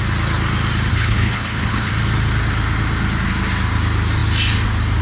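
Steady low hum of an engine or motor running, unchanged throughout, with a brief hiss about four and a half seconds in.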